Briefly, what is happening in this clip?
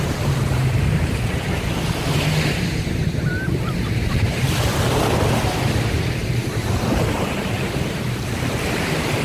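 Small waves breaking and washing up a sandy beach.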